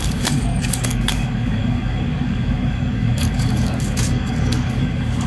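A few faint, short clicks and crinkles of a small plastic zip-lock seed bag being handled, over a steady low background hum.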